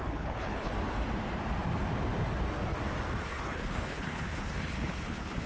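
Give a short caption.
Twin-engine jet cargo plane at takeoff thrust: a loud, steady jet-engine noise through the takeoff roll and lift-off.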